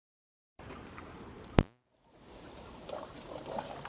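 Silence at first, then faint outdoor background noise, broken a little under two seconds in by one sharp, loud click and a brief dropout: an edit splice. Afterwards calm harbour water lapping gently, with small rustles.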